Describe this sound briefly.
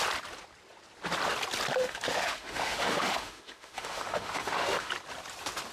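Water sloshing and water hyacinth rustling as people wade slowly through a plant-choked canal, in three long surges with short pauses between.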